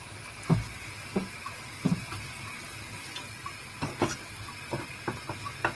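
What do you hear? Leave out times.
Shrimp simmering in white wine in a wide pan, a steady faint bubbling hiss, with a wooden spatula stirring and knocking against the pan now and then.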